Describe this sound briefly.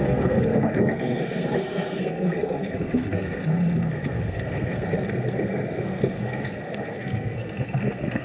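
Underwater sound picked up by a camera in its housing: a steady, muffled rush of water and bubbles.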